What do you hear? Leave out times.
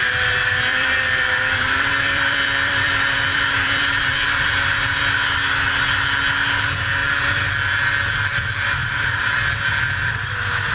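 1981 Arctic Cat El Tigre 6000 snowmobile's 500cc two-stroke engine running hard at racing speed.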